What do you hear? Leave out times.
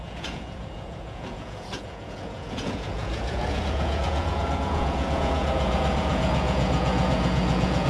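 Freight train passing: cars rolling with a thin high wheel squeal and scattered clicks of wheels over rail joints.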